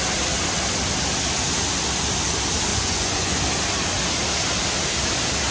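A waterfall rushing: a steady, even wash of falling water with a low rumble beneath it.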